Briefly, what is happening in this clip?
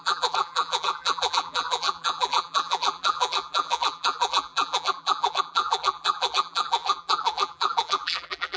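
Chukar partridge calling.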